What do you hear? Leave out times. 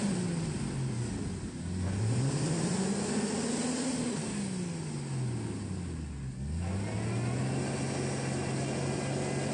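An off-road Jeep's engine revving hard on a steep dirt climb, with its tires spinning in the dirt. It makes two long surges that rise and fall in pitch.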